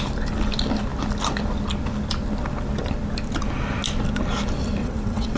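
People chewing and eating chicken and rice, with soft scattered mouth clicks and smacks. A faint steady low hum sits underneath.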